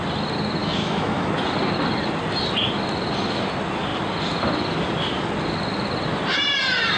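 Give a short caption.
Outdoor dusk ambience.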